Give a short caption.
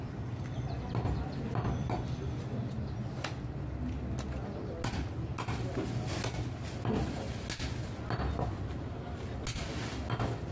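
Butcher's cleaver chopping goat meat into pieces on a wooden log block.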